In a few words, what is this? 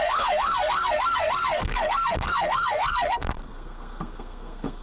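siren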